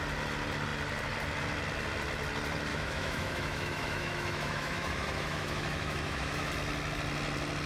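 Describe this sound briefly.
John Deere 8100 tractor's six-cylinder diesel engine running steadily under load as it pushes grass silage up the clamp.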